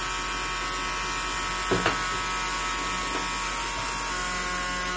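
Steady electrical buzz of a homemade generator rig, its small electric motor and driver circuit running. One short click comes about one and a half seconds in.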